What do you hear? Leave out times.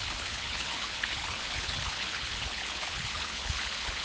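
Steady splash and trickle of running water in a garden pond.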